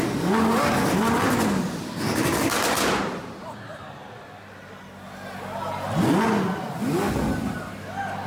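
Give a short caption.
A high-performance supercar engine revved over and over, its pitch climbing and falling with each blip of the throttle, with crowd voices underneath.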